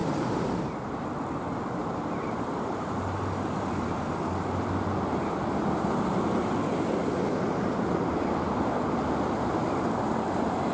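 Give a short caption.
Road traffic: buses and trucks driving past with a steady rumble of engines and tyres. The sound changes abruptly at a few cuts.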